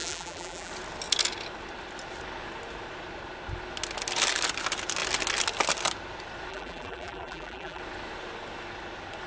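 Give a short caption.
Plastic bag rustling and crinkling in several bursts as things are handled inside it, over a steady low background hum.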